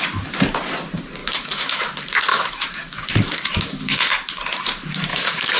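Foil Pokémon booster-pack wrappers and trading cards being handled, giving an irregular run of crinkling and crackling.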